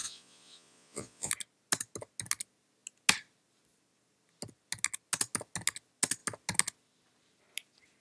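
Computer keyboard being typed in short bursts of a few keystrokes, including space and return presses, with pauses between the bursts. The clicks are quiet, and one stands out louder a little over two and a half seconds in.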